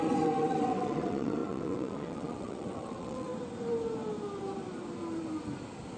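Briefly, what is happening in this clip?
Alstom X'Trapolis electric suburban train pulling in and braking to a stop, its motor whine falling in pitch as it slows over a rolling rumble.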